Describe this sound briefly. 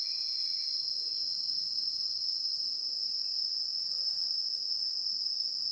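Steady insect chorus: a continuous high-pitched trill that never lets up, with faint short calls in the background now and then.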